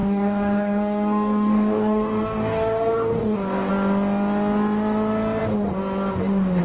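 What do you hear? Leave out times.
Renault Clio Cup race car's engine heard from inside the cockpit, pulling hard with its pitch slowly rising.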